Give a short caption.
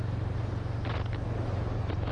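Honda Rebel 500's 471 cc parallel-twin engine running steadily at cruising speed.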